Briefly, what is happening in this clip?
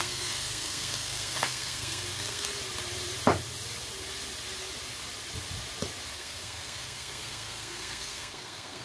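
Leafy greens dropped into a hot frying pan over a wood fire, sizzling loudly at once and slowly dying down.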